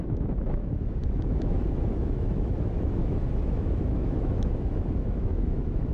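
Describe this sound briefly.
Wind rushing over the microphone of a camera mounted on a tandem hang glider in flight: a loud, steady rush.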